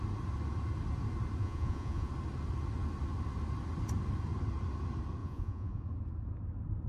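Inside the cabin of a 1995 Mercedes-Benz E320 on the move: low, steady road and engine rumble, with the rush of the climate-control blower that fades out about five and a half seconds in. A single click comes just before, about four seconds in.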